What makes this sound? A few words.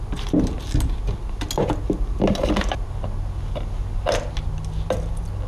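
hand tools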